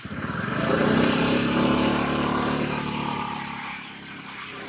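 A motorbike engine passing by: it swells to its loudest about a second in, holds at a steady hum, then fades away over the next few seconds.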